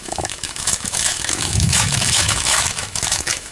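The shiny plastic wrapper of a 2018 Panini Prizm football card pack crinkling and tearing as it is ripped open by hand. It is loudest around the middle and dies away near the end.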